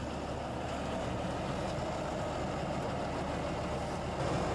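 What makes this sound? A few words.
truck engine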